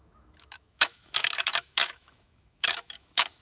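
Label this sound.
rattling antlers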